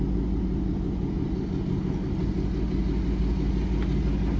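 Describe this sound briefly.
Diesel engine of a stationary passenger train idling steadily, a low drone.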